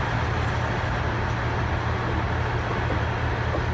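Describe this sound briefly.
KiHa 40-series diesel railcar running past close by.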